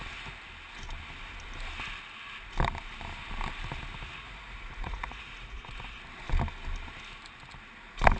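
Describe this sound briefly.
Wind buffeting the microphone and tyres rolling fast over a dirt and gravel trail, with frequent sharp rattles and knocks from a Giant Glory downhill mountain bike as it runs over bumps.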